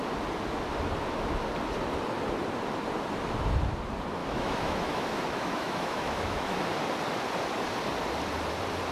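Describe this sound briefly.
River water rushing steadily over rapids, a loud even roar with no letup.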